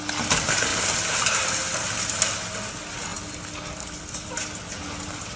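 High-reach demolition excavator working, its engine and hydraulics giving a steady hum under cracks and knocks of concrete breaking as the jaws crush the top of the building. A sharp crack comes about half a second in, followed by a couple of seconds of crumbling and rubble falling, with further knocks later.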